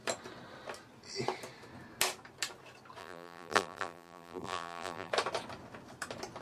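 Hard plastic clicks and knocks at irregular intervals as the brush roll's end caps are worked into the plastic base of a Panasonic MC-E42N upright vacuum cleaner, with faint handling rustle between.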